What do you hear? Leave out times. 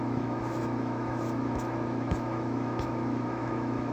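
A steady low mechanical hum, with several pitches layered together and a faint regular throb, from a motor or engine running without a break; a few faint clicks sound over it.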